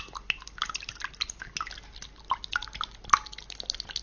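Tongue fluttering with water from a bowl held at the mouth: an irregular run of small wet clicks and drips.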